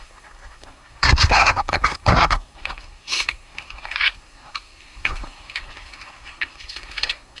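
A person breathing hard while scrambling down rocks with a mountain bike, with scuffs and scrapes of shoes, clothing and bike against rock. There are two loud, noisy bursts about one and a half and two and a half seconds in, then lighter, scattered scrapes.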